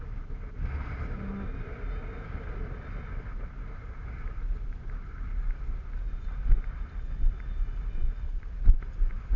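Wind rumbling on a horse-mounted rider's camera microphone, with irregular thuds from the horse's movement that grow stronger and more frequent in the second half as the pace picks up.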